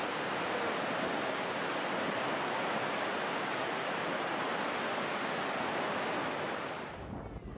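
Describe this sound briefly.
Horseshoe Falls at Niagara: a loud, steady rushing of water pouring over the brink.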